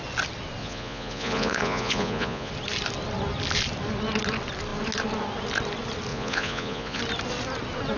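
Flies buzzing around a wildebeest carcass: a faint, steady drone that comes in about one and a half seconds in, with scattered soft clicks.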